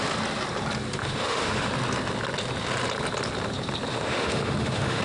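Heavy wind-driven rain lashing a window during a thunderstorm: a steady hiss that swells and eases, with scattered sharp taps of drops striking the glass.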